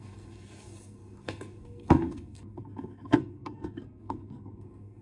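Knocks and clicks of a stainless steel Thermos soup jar being taken out of its fabric pouch and its lid handled, with small clinks of chopsticks. The loudest knock comes about two seconds in.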